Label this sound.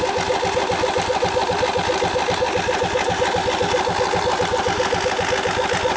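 engine cranking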